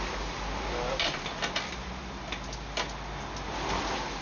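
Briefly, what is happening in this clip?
Ratchet wrench clicking as it turns the screw of a scissor jack under a motorbike.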